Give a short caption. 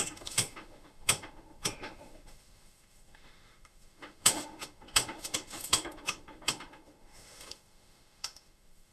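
Honda CB750 finned cylinder block being rocked back and forth and eased up its studs and off the pistons, making bursts of metallic clinking and rattling with short pauses between.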